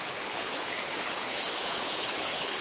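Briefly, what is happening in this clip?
Steady outdoor background hiss.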